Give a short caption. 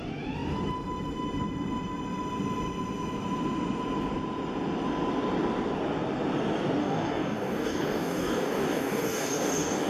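A New York City Subway 7 train running past an underground station platform, with a steady rumble of wheels on rail.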